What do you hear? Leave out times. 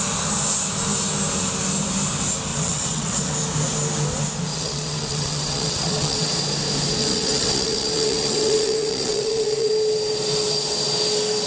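Jet engines of a Boeing 787-9 airliner, Rolls-Royce Trent 1000s, running as it lines up on the runway.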